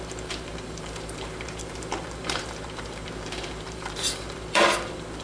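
Metal spoon pressing and dabbing dye into wet yarn in a stainless steel pan: faint soft squishes and light taps, then one sharp clink of the spoon against the pan near the end.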